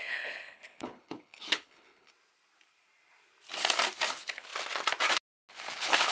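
Packaging crinkling and rustling in bursts as an item is pulled out and handled, after a few light knocks.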